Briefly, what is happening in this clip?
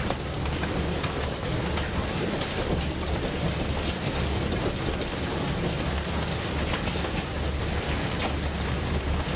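Tram running along the track, heard from on board: a steady hum from the running gear and motors, with the wheels clicking over rail joints.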